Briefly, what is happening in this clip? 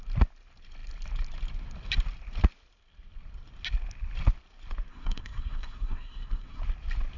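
Wind buffeting the microphone of an e-bike riding fast down a forest trail, with the bike rattling and knocking over bumps in the rough ground.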